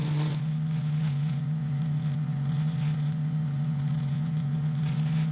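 Small piston engine of a powered hang glider running steadily in flight, a constant low drone with rushing air over it. Some of the higher overtones drop away about half a second in.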